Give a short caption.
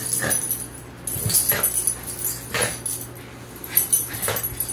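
Small dogs play-fighting: scuffling and irregular clicks of claws on a hard floor.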